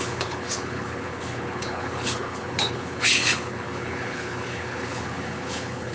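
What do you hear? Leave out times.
Crepe-making counter ambience: a steady hiss and hum while batter is spread and cooks on the griddle, with a few sharp clicks and knocks of utensils.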